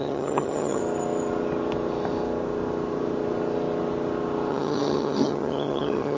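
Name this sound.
birds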